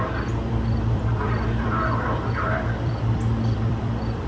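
An insect chirping in a steady rhythm, short high-pitched chirps about two to three a second, over a steady low hum.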